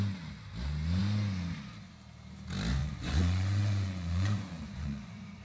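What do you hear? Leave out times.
Off-road SUV's six-cylinder engine revving hard in a series of about seven throttle bursts, each rising and falling in pitch, as the vehicle works its way up a rutted, muddy slope.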